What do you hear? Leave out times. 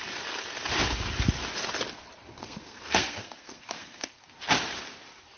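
A billhook blade on a long pipe handle swung repeatedly through weeds and brush. Each stroke is a sharp swish and crack of cut stems with leaves rustling, about half a dozen strokes at uneven intervals.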